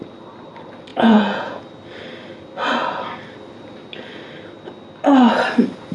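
A woman coughing into a tissue held to her mouth: three separate coughs about a second and a half apart, the last one doubled. A coughing fit from eating too fast.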